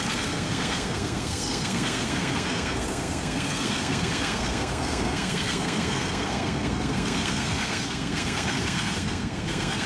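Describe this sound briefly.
Freight cars of a fast-moving mixed freight train rolling past: a loud, steady rumble of steel wheels on rail, with a recurring clickety-clack as the wheels cross the diamond and the rail joints.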